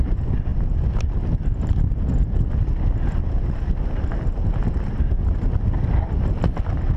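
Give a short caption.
Heavy wind rumble on the microphone of a mountain bike riding fast downhill, with scattered clicks and clatters from the bike and tyres over rough trail.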